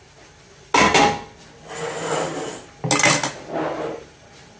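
Metal kitchenware clanking: a metal ladle and pots knocked and set down, with two sharp clanks about one second and three seconds in and quieter clattering between and after them.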